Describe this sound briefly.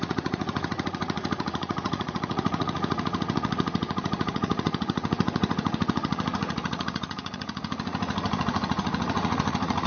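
Small single-cylinder diesel engines of mini paddy tillers running steadily under load, a rapid, even knocking chug.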